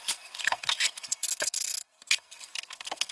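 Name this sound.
rotary tool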